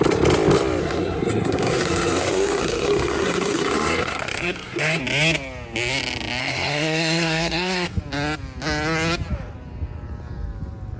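Yamaha petrol dirt bike engine revving hard, its pitch rising and falling over and over as the throttle is worked. The sound breaks off abruptly several times in the middle and is quieter for a while before the engine comes back in near the end.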